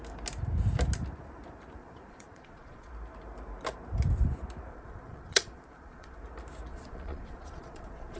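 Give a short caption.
Scattered light clicks and taps of small plastic model-kit parts being handled and fitted on a workbench.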